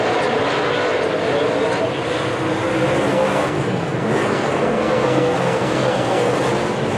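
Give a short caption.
A pack of USRA A-Modified dirt-track race cars running laps, their V8 engines rising and falling in pitch as they power through the turns.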